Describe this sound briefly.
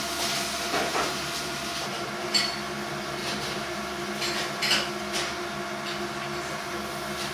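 Restaurant kitchen sound: a steady hum holding several fixed tones.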